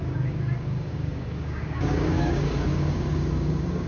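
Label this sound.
vehicle engine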